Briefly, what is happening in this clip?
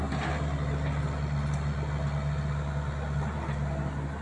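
Excavator diesel engine running steadily while the machine digs and reaches into brush in wet peat, with frequent sharp knocks and cracks.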